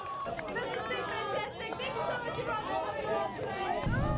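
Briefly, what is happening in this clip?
A large crowd of teenagers cheering and shouting over one another.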